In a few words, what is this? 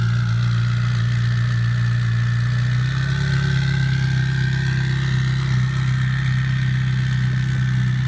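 car engine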